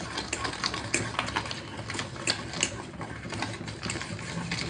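Metal spoon stirring a thick flour-and-egg-white batter in a stainless steel bowl. It makes quick, irregular clicks and scrapes of metal on metal, a few a second.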